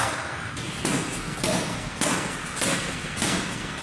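Boxing gloves striking hand-held focus mitts in a steady rhythm of punches, about seven sharp smacks a little under two a second, each with a short echo.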